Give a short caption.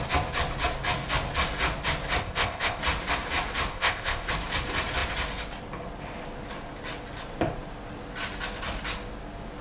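Hand potato masher mashing cooked potatoes in a bowl.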